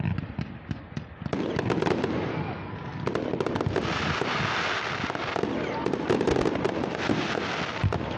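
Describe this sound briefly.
Fireworks display going off continuously: rapid pops and bangs of bursting shells and crackling stars.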